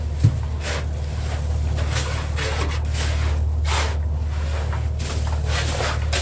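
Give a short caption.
Steady low machine hum under repeated short rushing, scraping noises as a long-handled tool works through fish and ice in a fish hold.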